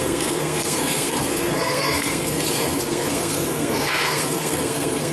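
A hand squishing and mixing a thick, wet paste of gram flour, yogurt and spices in a bowl: a steady wet squelching, with brief louder squishes about one and a half seconds in and again about three and a half seconds in.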